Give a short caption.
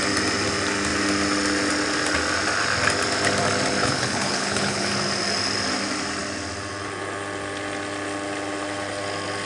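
Small electric drive motors of 00-scale model trams running, a steady hum with a high whine, and light ticking from the wheels on the track.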